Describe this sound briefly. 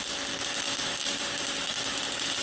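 Welding arc of a CRC-Evans M-300C automatic pipe welding bug, a steady dense crackle and sizzle as it lays weld metal into the pipe bevel, with a faint steady hum underneath.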